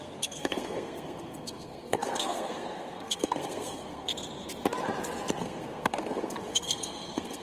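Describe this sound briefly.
Tennis rally on a hard court.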